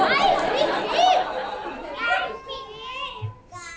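Several children's voices shouting over one another, high-pitched and loudest in the first two seconds, then dying down to one or two voices.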